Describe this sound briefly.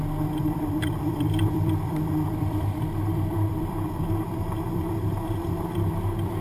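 Knobby mountain-bike tyre rolling on a wet road, a steady hum that slowly rises in pitch over a low rumble.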